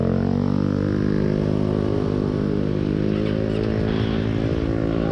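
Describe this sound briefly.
Motorcycle engine running steadily under way.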